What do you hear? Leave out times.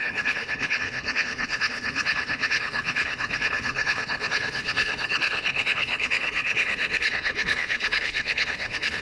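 A 00 gauge model armoured train running along the track, its electric motor and wheels on the rails making a dense rapid rubbing and clicking.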